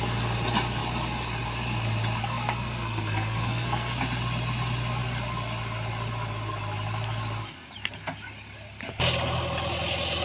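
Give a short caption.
A JCB backhoe loader's diesel engine running steadily as the machine works the ground, with a few faint clicks over the drone.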